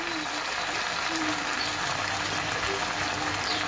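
Pork loins and sliced garlic frying in a pot, a steady sizzle and crackle, with a faint steady low hum underneath.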